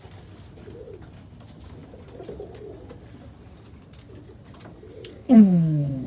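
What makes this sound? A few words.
pigeon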